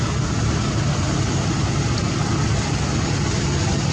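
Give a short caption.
Steady outdoor background noise: an even low rumble with hiss, no distinct events or animal calls.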